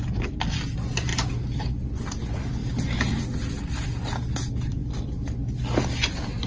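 Pokémon trading cards handled and flicked through by hand: faint rustles and a few light clicks of card on card, over a steady low hum.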